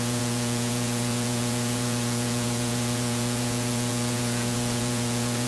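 Steady electrical mains hum with a ladder of overtones over a light hiss, and a faint low thump near the end.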